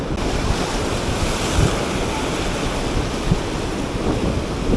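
Surf washing and foaming over shoreline rocks, with wind buffeting the microphone in low gusty rumbles.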